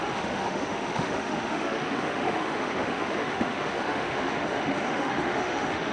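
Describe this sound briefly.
Shallow stream flowing over rocks, a steady even rush of water.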